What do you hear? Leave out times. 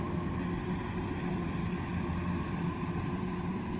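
Kubota DC-93 combine harvester's diesel engine and threshing machinery running steadily while it cuts rice, an even, unchanging drone.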